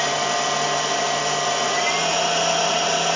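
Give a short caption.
CNC spindle motor run from a Bosch Rexroth EFC 5610 variable-frequency drive.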